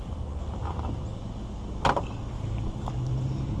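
Steady low outdoor rumble with a single short knock about two seconds in, as of a hand or gear bumping the plastic hull of a sit-in kayak.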